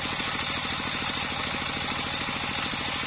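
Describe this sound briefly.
A homemade belt-driven circular saw bench runs steadily while ripping a long coconut-wood plank.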